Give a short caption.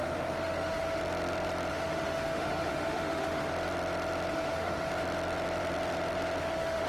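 RPS Hawk 250 single-cylinder four-stroke motorcycle engine running through a de-catted CRF230 exhaust, cruising at a steady speed with an unchanging pitch, heard close up from a handlebar-mounted camera along with wind noise.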